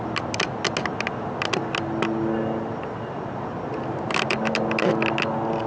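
Camera handling noise: two bursts of sharp clicks and scrapes as the camera is moved, one early and one about two-thirds through. Under them runs a steady hiss with a faint low hum.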